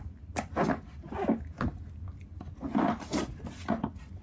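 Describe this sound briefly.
Silicone pop-it fidget toys being pressed fast by two pairs of hands: a dense, irregular run of small pops.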